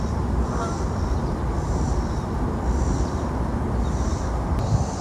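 Woodland outdoor ambience while walking on a trail: a steady low rumble on the microphone, with a faint high chirring that repeats about once a second.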